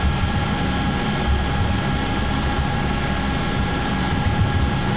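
Steady background noise: a low rumble and even hiss with a faint, constant high whine, unchanging throughout.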